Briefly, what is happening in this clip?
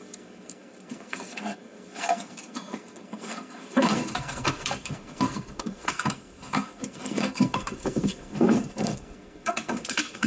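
Pressed-steel Tonka toy truck parts being pried apart and handled: a flat screwdriver scraping and clicking against the painted steel tabs, and the metal cab and chassis pieces knocking and rattling against each other in quick irregular clatters.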